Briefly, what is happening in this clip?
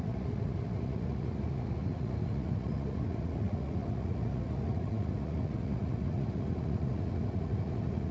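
Inside a 2010 NABI 416.15 transit bus under way, its Cummins ISL9 diesel and ZF Ecomat automatic transmission giving a steady low rumble.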